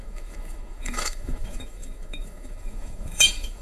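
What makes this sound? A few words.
glass jar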